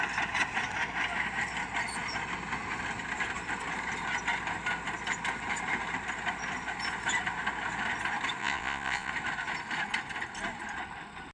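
Komatsu D85 crawler bulldozer working, its diesel engine running steadily under a dense clatter of the steel tracks. The sound cuts off abruptly near the end.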